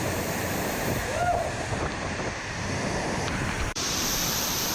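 Steady rush of falling, splashing water. About three and a half seconds in it cuts abruptly to a waterfall heard up close, a brighter, hissier roar.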